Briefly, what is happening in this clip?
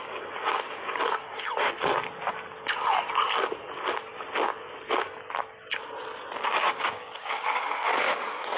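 Refrozen block ice being bitten and chewed close to a clip-on microphone: a fast, irregular run of sharp crunches and crackles.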